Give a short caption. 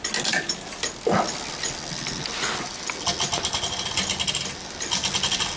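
Triple fusee bracket clock movement running its chime train: the pinned chime barrel turns, and the gearing whirs and clicks rapidly while hammers lift and strike the bells.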